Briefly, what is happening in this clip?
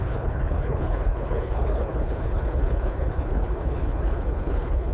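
Jet airliner noise throughout.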